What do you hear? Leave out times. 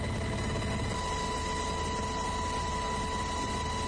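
Steady aircraft engine noise heard from inside the cabin: a low rumble with a constant high whine.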